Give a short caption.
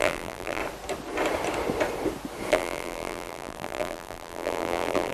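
A lathe scroll chuck being tightened with a T-handled chuck key: a series of short grinding, rattling turns of the key.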